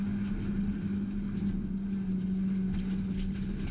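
Peugeot 206 1.6 16-valve four-cylinder rally engine held at steady high revs, heard from inside the cabin, with gravel clicking against the car.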